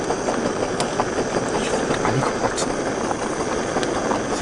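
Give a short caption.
Stainless hot pot of shabu-shabu broth boiling hard, a steady bubbling with small pops.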